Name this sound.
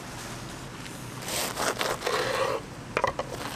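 croquette crust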